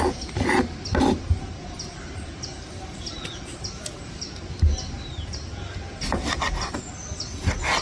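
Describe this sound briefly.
Knife cutting vegetables on a wooden board: irregular taps and scrapes, with a few louder knocks.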